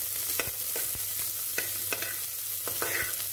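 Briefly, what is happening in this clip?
Chopped onions sizzling in ghee in a pressure cooker, stirred with a steel spoon that clicks and scrapes against the pot.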